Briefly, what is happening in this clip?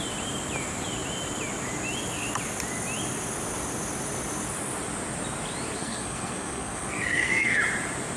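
Outdoor summer ambience: insects droning in a steady high pitch that shifts step-wise a couple of times, with small birds chirping in short runs and a few sharp clicks.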